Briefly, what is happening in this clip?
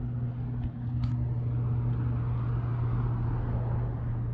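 Street traffic.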